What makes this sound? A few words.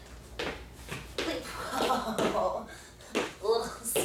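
footsteps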